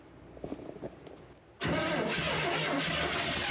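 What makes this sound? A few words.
truck engine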